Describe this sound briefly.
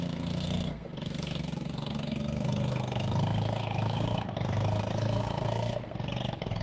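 Racer 110 moped's small single-cylinder four-stroke engine, rebuilt with a 50 cc cylinder, running.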